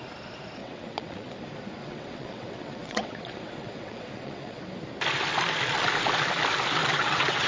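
Shallow mountain stream running over rocks, a soft steady babble with a couple of faint clicks. About four and a half seconds in it switches abruptly to a louder, brighter rush of water tumbling close by.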